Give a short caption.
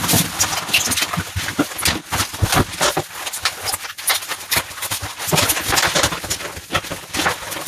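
Sped-up sounds of wiping down a toilet with a damp microfiber cloth: an irregular run of quick taps and knocks against the porcelain and seat, with cloth rubbing in between.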